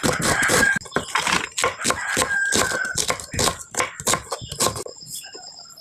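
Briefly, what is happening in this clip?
Kitchen knife slicing thin shreds off a cabbage wedge on a wooden cutting board.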